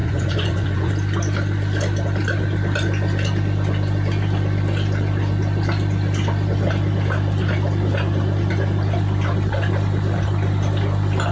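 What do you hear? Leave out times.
Running aquarium: a steady low hum from the tank equipment, with water trickling and a scatter of small ticks and drips throughout.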